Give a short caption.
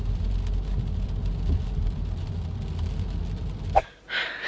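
Car driving on a rain-wet road, heard from inside the cabin: a steady low engine and road rumble with tyre hiss.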